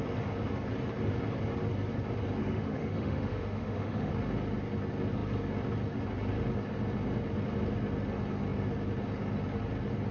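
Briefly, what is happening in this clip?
Samsung front-loading washing machine running, its motor turning the drum with a steady low hum and a few held tones.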